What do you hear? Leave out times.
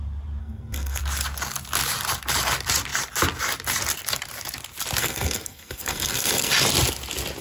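Cardboard packaging being torn and pulled open by hand, with rustling and crinkling of the box and its inner packing, in irregular bursts for most of the time.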